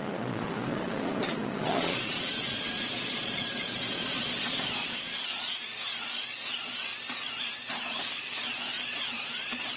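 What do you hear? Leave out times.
Clicks and scrapes of a metal spatula against a steel pan and bucket as smoked pork is pulled, over a steady kitchen hum.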